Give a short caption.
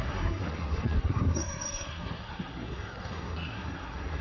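Steady road rumble of a moving vehicle in traffic.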